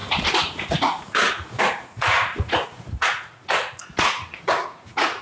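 Footsteps on a hard tiled floor, about two a second, growing fainter near the end.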